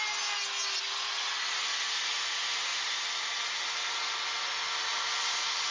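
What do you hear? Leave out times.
High-speed die grinder with a burr grinding out a bolt hole in a steel plate, running continuously with a steady whine whose pitch sags and recovers as the bit bites into the metal.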